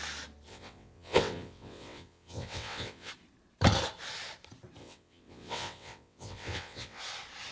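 Bread dough being kneaded by hand in a metal mixing bowl: irregular squishing and rubbing, with a sharp slap about a second in and a heavier thump about three and a half seconds in.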